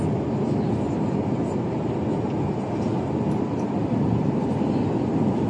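Steady cabin noise of a jet airliner in flight: the even rush of engines and airflow heard inside the passenger cabin.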